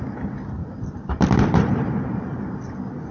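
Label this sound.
fireworks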